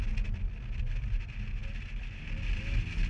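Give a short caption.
BMW car engine pulling hard and easing off several times, its pitch rising with each acceleration, under a heavy low wind rumble on an outside-mounted microphone.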